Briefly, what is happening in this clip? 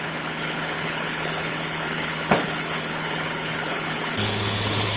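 Portable Wood-Mizer band sawmill's engine running steadily.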